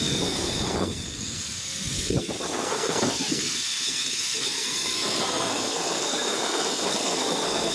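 Strong wind rushing and buffeting on the microphone during a fast zipline ride, with the trolley running along the steel cable.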